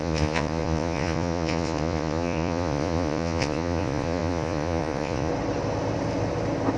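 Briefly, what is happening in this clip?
JCB backhoe loader's diesel engine running with a steady hum while the backhoe arm moves.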